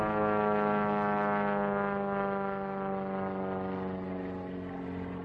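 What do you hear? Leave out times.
Piston engine and propeller of a single-engine aerobatic plane flying overhead.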